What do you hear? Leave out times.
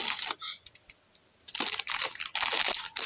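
Small clear plastic packet crinkling and crackling in the fingers as it is worked open.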